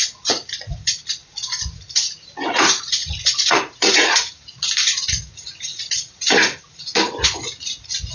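Wooden spatula scraping and tossing fried rice in a frying pan, in irregular short strokes with brief pauses between them.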